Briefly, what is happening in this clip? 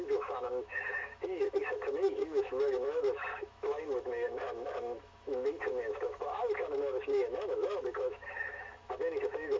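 A person talking almost without a break, over a thin, narrow-band line like a telephone call, with a few short pauses.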